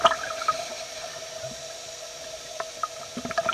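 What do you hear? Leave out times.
Scuba regulator exhaust bubbles heard underwater.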